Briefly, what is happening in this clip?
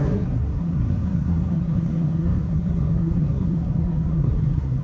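Ford Mustang GT's 5.0-litre V8 accelerating hard from a stop with traction control off, heard from inside the cabin with the window down.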